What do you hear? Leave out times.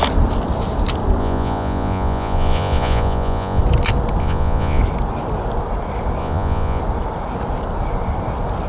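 Steady low rumble of wind on the microphone, with a few sharp clicks, while a small largemouth bass is reeled in on a spinning rod.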